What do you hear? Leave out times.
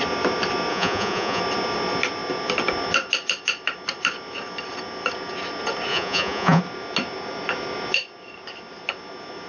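A metal rod tapping and knocking against a freshly cast metal pulley and its sprue stubs as it is broken out of the sand mould.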